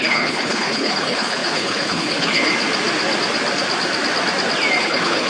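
Forest ambience: a steady, fast-pulsing high insect trill over an even hiss, with a short bird call sweeping down in pitch repeated three times, about every two and a half seconds.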